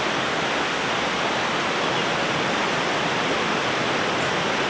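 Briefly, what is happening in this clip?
River water rushing and gurgling past in a steady flow.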